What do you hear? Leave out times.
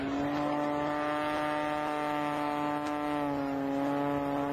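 Oracle Challenger aerobatic biplane's piston engine and propeller running at high power overhead.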